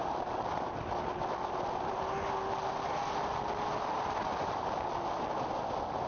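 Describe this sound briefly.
Late Model Stock race car's V8 engine at racing speed, heard from inside the car over loud road and wind noise.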